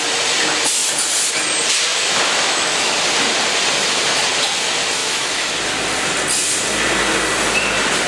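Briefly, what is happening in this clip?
Automatic bagging and palletising line running: steady mechanical noise from conveyors and machinery, with scattered short knocks.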